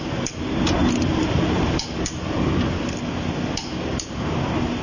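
Sharp metallic clicks from a torque wrench and socket on the connecting-rod cap bolts of a Cummins QST30 engine as they are tightened to 80 foot-pounds. There are about nine clicks, irregularly spaced.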